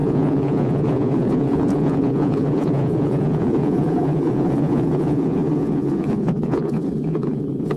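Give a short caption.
Wind rushing over the microphone of a camera riding on a moving bicycle: a loud, steady rumble.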